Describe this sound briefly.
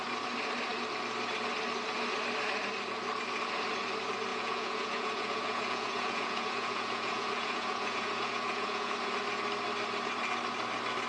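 Metal lathe running steadily with a constant gear whine while a parting tool cuts into a spinning brass piece.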